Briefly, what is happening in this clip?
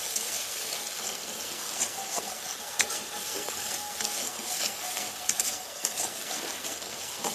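Shredded cabbage and onion sizzling in a metal wok, stirred with a metal spatula that scrapes and clicks against the pan now and then over a steady frying hiss.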